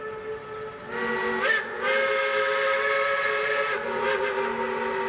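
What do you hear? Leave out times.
Shay geared steam locomotive's whistle.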